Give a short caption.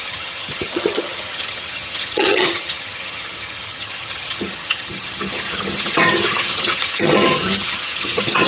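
Garlic-ginger paste frying in hot oil in an aluminium pot, sizzling, while a steel ladle stirs and scrapes and knocks against the side of the pot again and again.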